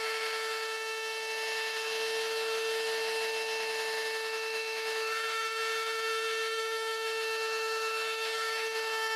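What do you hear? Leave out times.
Handheld wood router running steadily with a pointed carving bit, cutting a deep groove around the outline of a wooden sign: a constant motor whine over the sound of the bit chewing through the wood.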